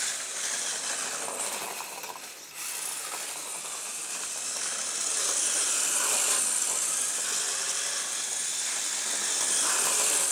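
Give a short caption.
Electric RC drift car's Hobbywing EZRun 5.5T brushless motor and gear drivetrain whirring at high pitch in throttle bursts.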